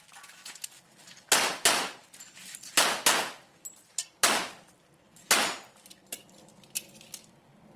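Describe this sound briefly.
Handgun fired in rapid strings of several shots.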